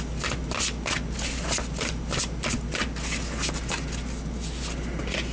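A deck of tarot cards being shuffled by hand: a quick run of papery clicks for about four seconds, thinning out, with one more click near the end.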